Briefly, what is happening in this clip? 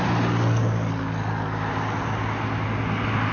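Road traffic on a busy highway.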